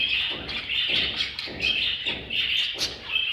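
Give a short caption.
Budgerigars chattering and chirping rapidly without a break.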